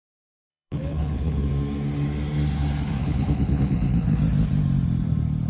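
Motorcycle engines running as several bikes ride past at low speed. The sound cuts in abruptly about half a second in, after dead silence, and then holds steady.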